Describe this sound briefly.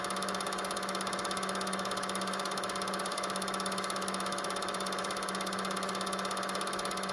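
Super 8 film projector running: a steady mechanical whir with a constant hum.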